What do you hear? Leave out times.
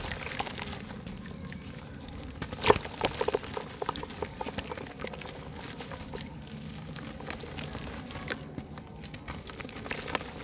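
Hands sloshing in a basin of water and crumbling soft lumps of wet dirt into it: irregular splashes, drips and crackly crumbling.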